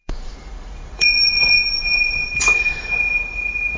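A bell is struck about a second in and rings on with a long, steady high tone. A sharp, bright strike comes a little past halfway.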